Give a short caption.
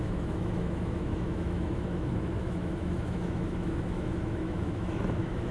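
A fishing boat's engines running steadily, a constant low hum under the wash of wind and water.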